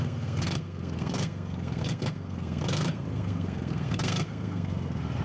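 Mahindra 275 tractor's three-cylinder diesel engine running with its silencer removed, idling on the open exhaust, with five short, sharp revs from quick blips of the throttle. Very loud.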